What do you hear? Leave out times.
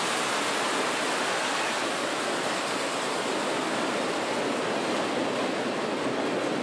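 Steam locomotive venting steam.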